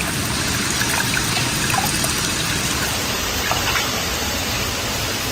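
Hot spring water pouring steadily from a wooden spout into an open-air bath, trickling and splashing. About three seconds in, it gives way to an even rush of flowing water from a waterfall behind the bath.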